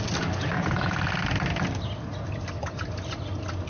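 A sliding glass patio door rolling along its track: a rattling rumble lasting about a second, starting just under a second in.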